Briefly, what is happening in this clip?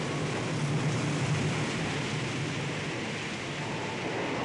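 Argo Parahyangan express train passing through the station at speed on the track beside the platform: a loud, steady rush of steel wheels on rail with clickety-clack over the rail joints.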